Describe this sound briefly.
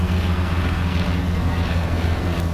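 Piper PA-28-140 Cherokee's four-cylinder Lycoming engine and propeller as heard inside the cabin, a loud, steady drone during the climb-out after takeoff.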